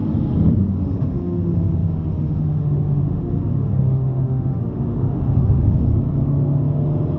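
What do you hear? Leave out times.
Honda Civic Type R's four-cylinder engine heard from inside the cabin, running hard at around 5,000 rpm on track, its pitch stepping up and down again and again as it pulls and eases off.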